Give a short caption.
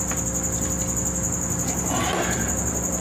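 A steady high-pitched tone runs throughout.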